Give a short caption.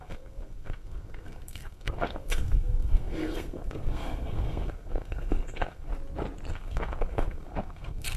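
Close-miked mouth sounds of chewing food.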